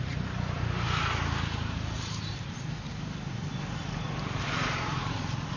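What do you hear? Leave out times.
Steady low outdoor rumble.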